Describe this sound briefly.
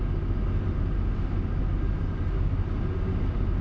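Motorboat's engine running steadily under way, a loud, even low drone heard inside the wheelhouse, with a thin steady whine above it.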